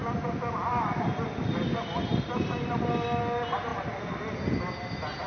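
Voices with long held sung notes, over a steady background din.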